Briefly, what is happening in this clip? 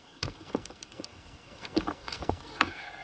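Hand tool prying and knocking at a camper's metal door frame and siding.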